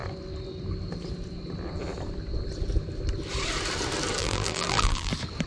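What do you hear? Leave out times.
A baitcasting rod and reel being cast.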